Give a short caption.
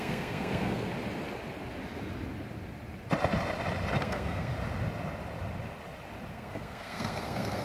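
Waves breaking on a rocky shore.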